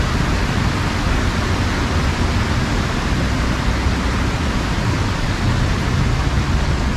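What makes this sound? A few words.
fountain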